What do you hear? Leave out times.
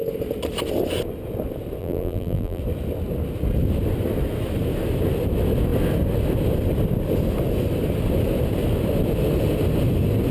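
Off-road dirt bike engines: a bike running steadily at a low, even pitch.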